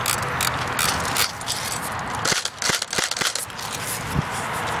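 Dry leaves and gear rustling, then a quick run of sharp clacks about halfway through: airsoft guns firing.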